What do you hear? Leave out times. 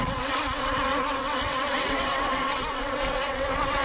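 Radio-controlled rigger racing boats running flat out, a high buzzing motor whine that wavers up and down in pitch as the boats go round the course.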